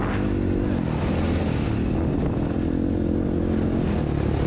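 Dirt bike engine running steadily at moderate revs, its pitch wavering slightly with the throttle.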